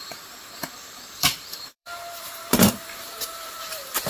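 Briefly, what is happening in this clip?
Sharp knocks of a machete cutting a green bamboo pole.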